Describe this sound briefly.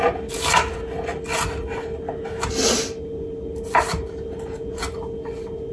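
Chef's knife rough-chopping a shallot on a wooden cutting board: irregular sharp knocks of the blade on the board, with a few scrapes of the knife across it, over a faint steady hum.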